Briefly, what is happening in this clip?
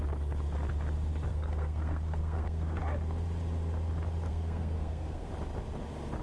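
Humber Pig armoured truck's Rolls-Royce B60 straight-six petrol engine running as the vehicle drives, heard from the cab.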